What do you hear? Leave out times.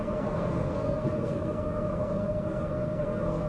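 Stockholm commuter train running, heard from inside the carriage: a steady low rumble of wheels on the track with an electric whine held on one pitch.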